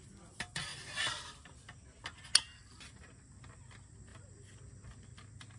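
A red camping gas canister and its screw-on attachment being handled on a table: a brief scraping rub about a second in and a sharp click about two and a half seconds in, with a few lighter clicks and knocks.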